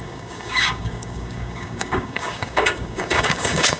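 Goat hooves knocking on the metal hood of a Willys CJ-2A jeep: scattered knocks at first, then a quick run of them in the last second, the loudest just before the end.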